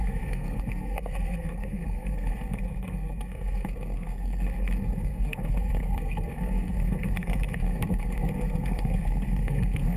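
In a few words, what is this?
mountain bike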